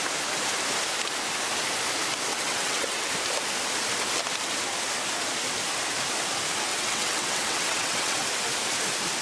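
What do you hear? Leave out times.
Mountain stream cascading over rocks, a steady, even rush of water.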